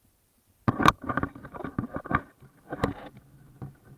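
Irregular knocks and rattles with splashy noise from a sailing kayak under way, starting suddenly about a second in.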